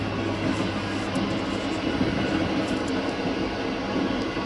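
Steady rumble and running noise of a Pakistan Railways Green Line passenger coach, heard from inside the coach's small washroom.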